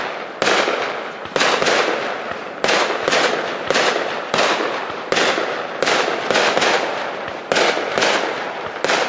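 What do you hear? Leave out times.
Aerial fireworks going off in rapid succession.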